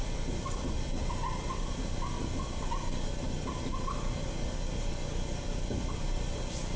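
Steady background hiss with a handful of faint, short bird chirps in the first half.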